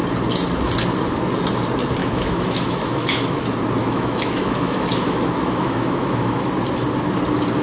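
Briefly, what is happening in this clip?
Eating sounds from people eating rice and fish curry by hand: scattered short wet clicks of chewing and lip smacking, with the odd tap on a plate, over a steady low background hum.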